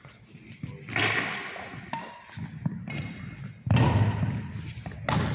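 Badminton rally: three sharp racket strikes on the shuttlecock, about a second in, near four seconds and again a second and a half later, each ringing on in the echo of a large sports hall.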